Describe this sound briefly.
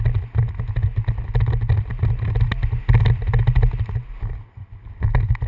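Wind buffeting a helmet-mounted camera's microphone on a fast downhill mountain-bike descent, a loud steady rumble, with rattling and knocks from the bike and its tyres over the dirt trail.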